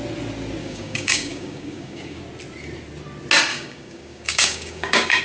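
Butcher knife chopping into a thin plank of crate wood to chop out waste wood: six sharp strikes, one about a second in, a louder one past three and a half seconds, then a quick run of four near the end.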